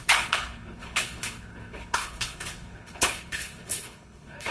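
Irregular clicks and taps of footsteps on tiled stairs, a few a second, some sharper and louder than others.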